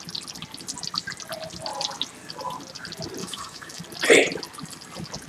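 Thick sloppy joe meat sauce simmering in a pot, giving faint scattered pops and blips of bursting bubbles. About three and a half seconds in, one short, louder burst of noise.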